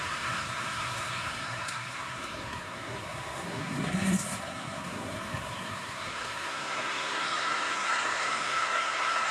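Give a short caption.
Kaluga rail vehicle's diesel engine running steadily.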